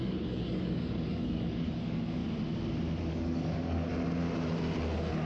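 M1 Abrams tanks driving past on a paved road, their gas-turbine engines running with a steady, loud rumble.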